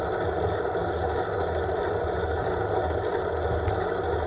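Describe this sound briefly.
Steady wind rush and road noise on a camera mounted on a road bike's handlebars while riding along an asphalt road, with a fluttering low rumble from the wind.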